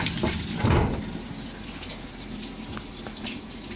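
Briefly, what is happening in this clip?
LG top-loading washing machine filling its tub with water for a tub-cleaning cycle, water pouring steadily from the inlet and splashing into the drum.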